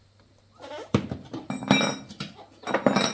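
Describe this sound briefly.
Chickens clucking.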